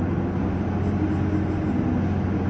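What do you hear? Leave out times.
A steady low droning hum runs throughout, with faint scratches of a graphite pencil on sketchbook paper now and then.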